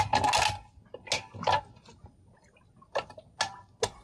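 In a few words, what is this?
water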